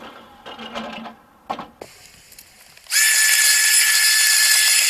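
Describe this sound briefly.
Ryobi 40V Vac Attack leaf vacuum/mulcher.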